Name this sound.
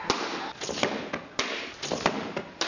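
impacts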